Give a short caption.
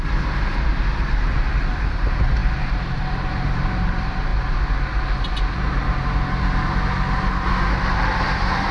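Steady road and engine noise heard from inside a car's cabin while cruising at highway speed, a continuous low drone.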